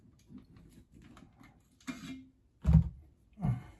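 A trigger unit being fitted by hand to a bolt-action rifle action: faint handling of metal parts, then a few short knocks, the two loudest near the end.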